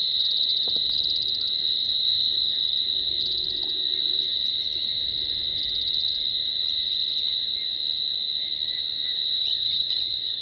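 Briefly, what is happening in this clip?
Night chorus of crickets and frogs: a steady high-pitched trill, with a fainter lower tone beneath it.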